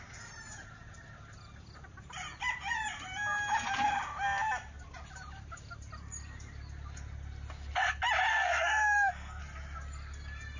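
Gamefowl roosters crowing twice: one crow about two seconds in, and a louder, closer one of about a second and a half near the end.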